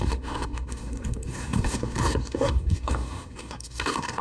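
Rustling, scraping and small clicks from handling a boxed jewelry piece and its gift box, with one sharper click near the end.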